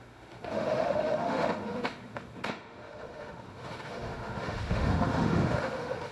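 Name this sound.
skateboard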